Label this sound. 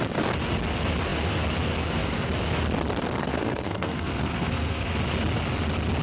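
aircraft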